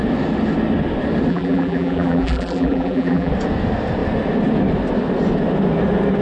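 Steady low rumble of street and rail background noise while walking, with a brief hiss about two seconds in.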